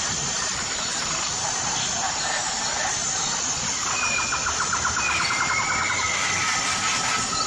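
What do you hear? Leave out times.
Outdoor insect and bird ambience: a steady high-pitched insect drone.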